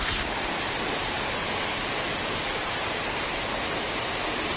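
Water rushing steadily over a small concrete spillway weir, an even hiss, with one brief thump about a third of a second in.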